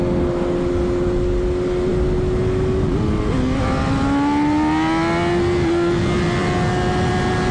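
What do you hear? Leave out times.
BMW S1000RR inline-four engine running at high, steady revs under way, with wind rushing over the microphone.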